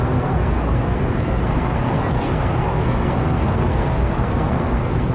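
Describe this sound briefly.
Steady distant city traffic hum, a low even rumble with no single vehicle standing out, under a continuous high-pitched pulsing trill.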